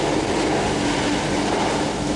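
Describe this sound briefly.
Machinery of a plastic woven-bag recycling line running steadily: a constant mechanical din with a steady hum through it.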